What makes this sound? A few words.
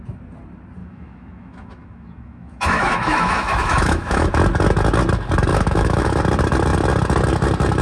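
truck engine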